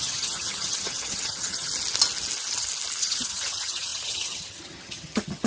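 Pork belly and cheese sizzling in a hot pan, a steady hiss with small crackles of spitting fat. The sizzle dies down about four seconds in, leaving a few scattered pops.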